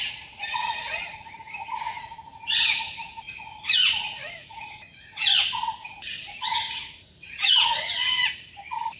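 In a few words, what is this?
bird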